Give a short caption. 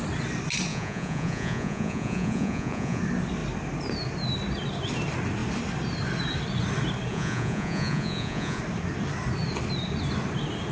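Sharp plastic clicks and taps from handling a GoPro Hero 10 and its extension grip mount.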